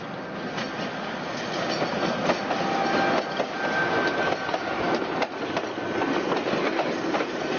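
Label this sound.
train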